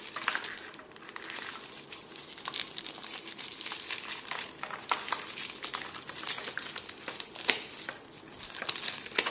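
Thin plastic protective bag crinkling and rustling as it is pulled off a small device by hand: irregular crackles and soft clicks, with a few sharper crackles near the end.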